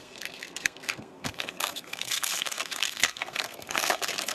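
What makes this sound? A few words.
card wrapper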